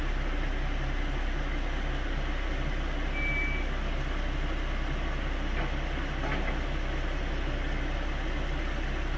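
2011 Ford Mustang's engine idling steadily as the car is brought up to its parking spot, a low, even hum with no change in pitch.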